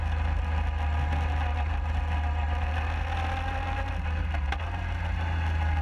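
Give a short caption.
Suzuki QuadSport 250 ATV being ridden across bumpy grass, heard from a camera under the front bumper: heavy wind rumble on the microphone over the engine, whose pitch drifts up and down with the throttle.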